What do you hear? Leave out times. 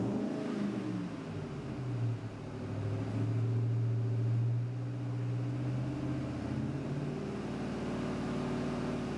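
2006 Ford F-150's 4.6L V8 running through a Magnaflow cat-back exhaust.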